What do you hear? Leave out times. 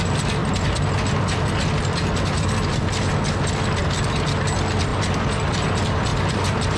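Amphibious excavator running steadily, its diesel engine humming low under a dense, even clatter from the pontoon track chains as the machine travels through water.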